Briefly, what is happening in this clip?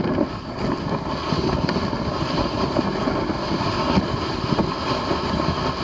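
A rig drawn by a dog team moving along the trail, making a steady rushing, scraping noise, with wind on the microphone.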